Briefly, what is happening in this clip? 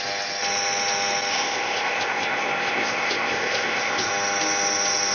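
Grinding wheel running steadily with a steel scissor blade pressed against it, grinding the edge and throwing sparks.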